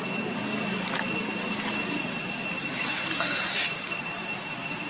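Steady outdoor background: a low hum like a distant engine under a constant high-pitched whine, with a few faint clicks.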